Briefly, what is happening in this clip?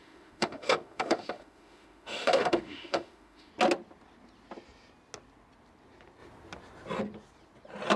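Solar panel's metal frame being lowered and pressed into plastic mounting brackets on a boat roof: a run of irregular knocks and clicks with a short scrape.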